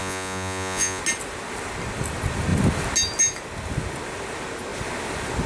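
Hammer blows on a hand-held chisel set on hot steel at the anvil, cutting striations into the fins of a forged trout bottle opener: three pairs of quick, ringing metal clinks a couple of seconds apart.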